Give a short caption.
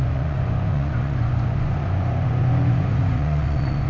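McLaren 720S twin-turbo V8 running at low revs while the car creeps along in traffic. The low engine note is steady.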